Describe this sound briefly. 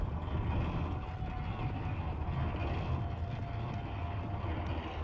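Bicycle rolling over rough dirt and gravel, giving a steady low rumble with wind noise on the bike-mounted camera's microphone.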